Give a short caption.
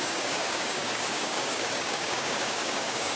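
Waterfall: a steady, even rush of falling water.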